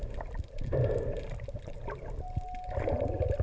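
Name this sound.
water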